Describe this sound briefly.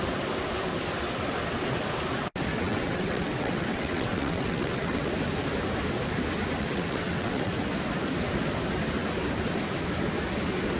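Steady rush of flowing stream water pouring into a river pool.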